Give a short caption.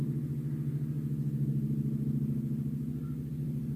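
A low, steady droning tone with a fast wavering pulse.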